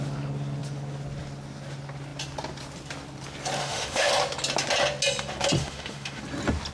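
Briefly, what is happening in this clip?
Steady low machine hum with scattered knocks and scrapes.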